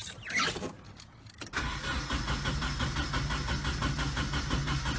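1992 Nissan 240SX's four-cylinder engine cranked by its starter, turning over with an even rhythm for about three and a half seconds from about two seconds in without catching. It is not firing: no spark, which the owner puts down to a bad distributor pigtail.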